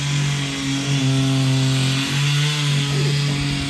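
Small engine of a motorised grass cutter running steadily, its pitch dipping briefly a few times.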